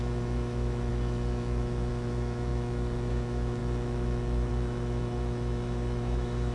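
Steady electrical mains hum with a buzz above it, unchanging throughout; nothing else stands out.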